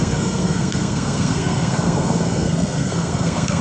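Steady low background rumble outdoors, with a couple of brief high clicks about a second in and near the end.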